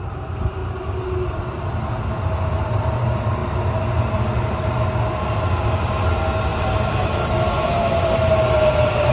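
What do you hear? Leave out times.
CBTU Série 1000 electric multiple-unit train pulling into the station: its traction motors whine in falling tones as it brakes to a stop.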